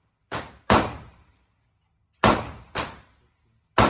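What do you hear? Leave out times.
Canik TTI Combat 9mm pistol firing about twenty shots, in quick strings of two to five with short pauses between. Each shot rings briefly off the walls of the indoor range.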